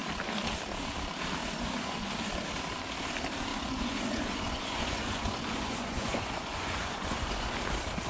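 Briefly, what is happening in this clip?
Mountain bike rolling down a dry dirt trail: tyres crunching over loose dirt, with scattered small clicks and rattles from the bike.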